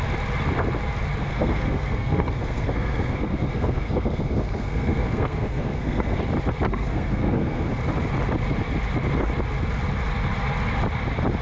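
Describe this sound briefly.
Steady wind noise rushing over the microphone of a camera on a road bike moving at about 21 mph.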